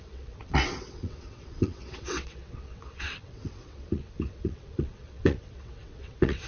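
Dry-erase marker writing on a whiteboard: faint, scattered short strokes, with a quicker run of strokes about four seconds in.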